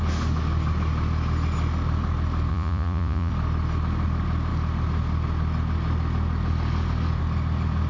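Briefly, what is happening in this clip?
Cummins ISC inline-six diesel of a 2002 Blue Bird CS transit bus idling steadily, heard from inside the passenger cabin, with a steady high whine alongside the low engine hum.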